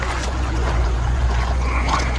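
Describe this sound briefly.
Muddy flash-flood water running in shallow channels over gravel: a steady rushing with a low rumble beneath it, broken by a few short knocks.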